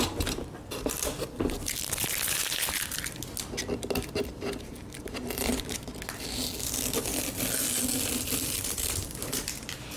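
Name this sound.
tape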